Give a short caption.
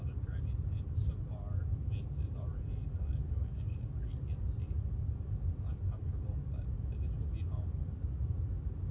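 Steady low road and engine rumble inside a car's cabin at highway speed.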